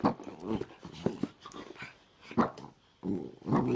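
Small curly-coated dog giving a series of short barks and growls, about five separate bursts, the last near the end the longest.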